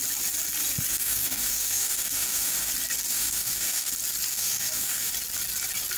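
Chopped onion, tomato and green peas sizzling faintly in hot oil in a stainless steel kadai as they sauté: a steady, soft hiss that drops out for an instant near the end.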